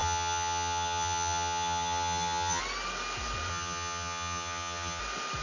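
AutoBot VX cordless handheld vacuum cleaner's brushless motor running in its 7000 Pa normal mode, a steady whine over an airflow hiss. About two and a half seconds in, a press of the power button switches it to the 16000 Pa max mode, and the whine rises in pitch and holds higher.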